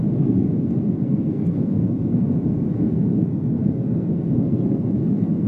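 Boeing 737 cabin noise during the climb after takeoff: a steady, deep rumble of the turbofan engines and rushing air, heard from inside the cabin by the wing.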